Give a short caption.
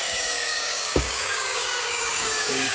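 DeWalt DCN692 cordless flywheel framing nailer being test-fired into a wooden block.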